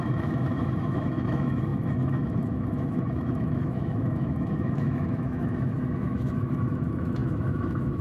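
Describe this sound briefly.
Traeger pellet smoker's fan running.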